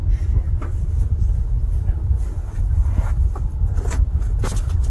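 Steady low road and engine rumble inside a police patrol car, picked up by an officer's body camera, with a few light knocks and clicks.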